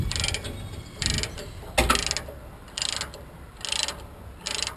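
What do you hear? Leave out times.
Ratchet chain load binder being cranked to slacken a tie-down chain on a lowboy trailer load.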